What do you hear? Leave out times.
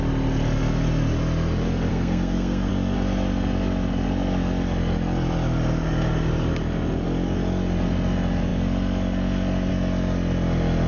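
ATV engine running while the quad is ridden along a forest trail.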